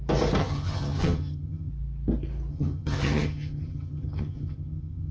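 Hands scooping and squeezing crumbly bath bomb mixture in a plastic bowl. Two short rustling bursts come about half a second in and about three seconds in, with a knock in between, over a steady low hum.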